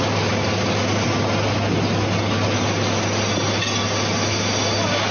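Sawmill band saw and its machinery running steadily as a timber slab is fed through, a constant low hum under a noisy rumble.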